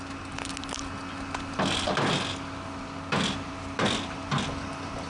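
A horse's hooves thumping and clunking on the metal bed of a pickup truck as it jumps in and shifts its feet: about six separate heavy thumps, the loudest about two seconds in.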